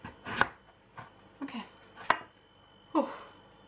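Large kitchen knife chopping butternut squash into cubes on a cutting board: a handful of sharp knocks at uneven intervals.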